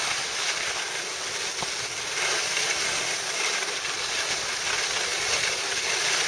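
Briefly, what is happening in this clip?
Steady rushing hiss of skis sliding over snow, mixed with wind on the microphone, while skiing downhill.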